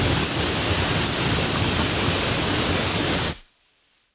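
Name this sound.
rain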